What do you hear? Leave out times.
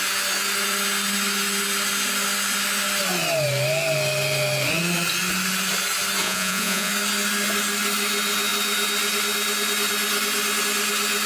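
Rotary tool mounted in a drill-press stand running at a steady high speed while a brass motif is worked against its bit.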